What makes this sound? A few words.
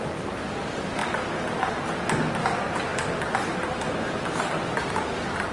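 table tennis ball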